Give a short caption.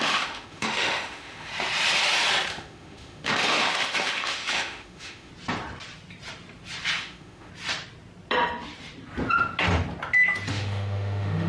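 Dry oats rustling and pouring into a glass bowl, with shaking and light handling clinks.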